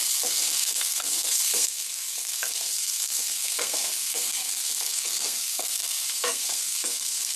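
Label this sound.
frying onions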